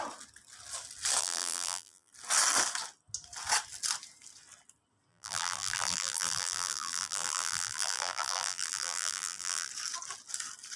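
Clear plastic wrap around a whole chicken crinkling as it is handled: several short bursts of crackle, then a longer stretch of continuous crinkling from about halfway.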